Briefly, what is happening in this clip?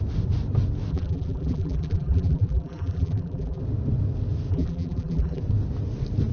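Car's engine and tyres on a wet road, heard from inside the cabin: a steady low rumble.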